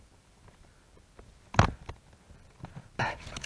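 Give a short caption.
Plastic wiring-harness plugs being pushed and clicked into a Volvo V40's body control module by hand, with scattered small clicks, knocks and rustling of the wiring.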